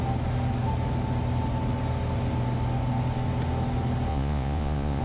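Steady drone of a single-engine light airplane's piston engine and propeller in flight, heard from inside the cockpit.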